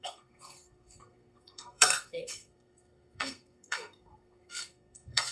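Spoons clinking and scraping against plates and bowls at a meal: a scattered run of short clinks, the loudest about two seconds in.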